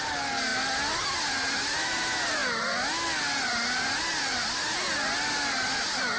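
GEPRC Cinelog 35 cinewhoop FPV quadcopter's ducted propellers and brushless motors buzzing in flight, the pitch swinging up and down constantly as the throttle changes.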